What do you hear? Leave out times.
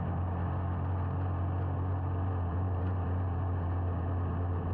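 Small motorcycle engine running at a steady cruising pace, with rushing wind noise from riding.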